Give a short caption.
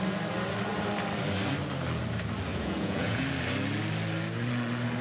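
Several old race cars' engines revving up and down at once, their pitches overlapping as they race on the track.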